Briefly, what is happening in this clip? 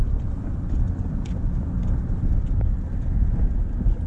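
Wind buffeting the microphone: a loud, steady low rumble, with a few faint clicks.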